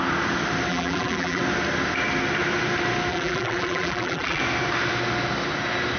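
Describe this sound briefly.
Factory machinery running with a steady hum and a few held tones, in a board mill turning recycled paper and cardboard into shoe insole board.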